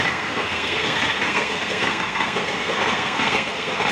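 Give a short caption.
Indian Railways passenger train passing close by at speed.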